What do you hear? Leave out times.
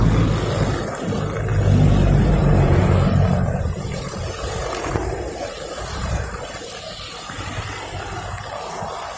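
Four-stroke Honda GX string trimmer running while cutting grass, its engine rising and falling in speed several times.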